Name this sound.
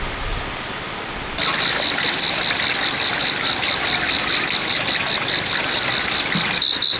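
insects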